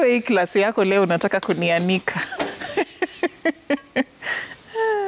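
Food frying in a pan with a faint sizzle, and a cooking utensil clicking and scraping against the pan about halfway through, under people talking and laughing.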